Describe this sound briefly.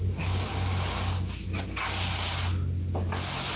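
Soft rustling and handling noises, a handful of short swishes, over a steady low hum in a quiet room.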